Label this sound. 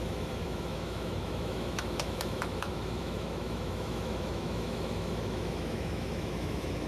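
backhoe loader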